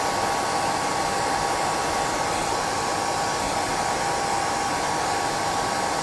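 Handheld hair dryer running steadily, a constant rush of blown air with a faint steady whine, blowing hot air over a deer-hair fly head to tighten the trimmed hair.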